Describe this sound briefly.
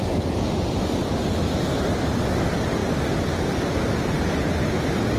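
Ocean surf breaking on a sandy beach: a steady, continuous rush of waves.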